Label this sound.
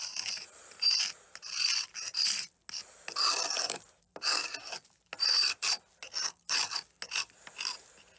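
scraper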